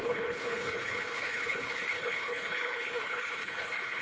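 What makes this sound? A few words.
machine hum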